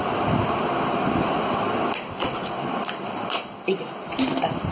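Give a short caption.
A delivery box and its packaging being handled while it is unpacked: scattered light clicks and knocks over a steady faint hiss.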